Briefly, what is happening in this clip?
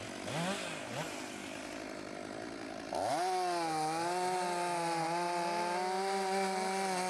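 Two-stroke chainsaw crosscutting a felled poplar trunk.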